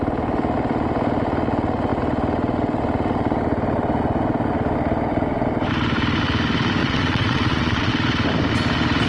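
Dirt bike engine idling steadily, with the sound turning brighter and hissier about five and a half seconds in.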